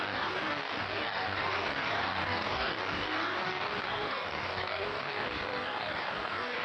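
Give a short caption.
A steady, even hiss with faint wavering tones underneath.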